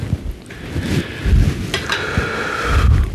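Marker drawing on a whiteboard, with a faint steady squeak through a long stroke in the second half and a couple of low thuds.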